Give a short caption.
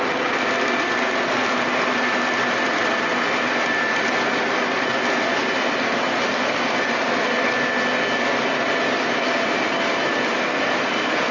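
Model diesel locomotives and freight cars running on layout track: a steady mechanical rumble from motors and wheels, with a thin steady whine over it.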